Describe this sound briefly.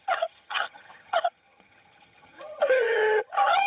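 Thin ice breaking up and water splashing as a person crashes through.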